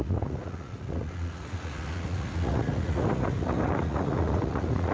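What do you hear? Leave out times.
Wind buffeting the microphone in gusts: a loud low rumble that swells and fades.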